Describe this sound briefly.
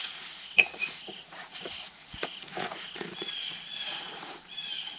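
Fabric rustling and light knocks from handling a pop-up camouflage ground blind.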